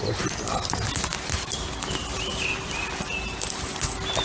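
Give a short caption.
Footsteps on a dry forest floor.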